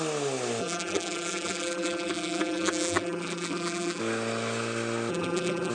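Portable fire pump's engine revved up hard, its pitch climbing, dipping and climbing again, then held steady at high revs as it drives water into the attack hoses.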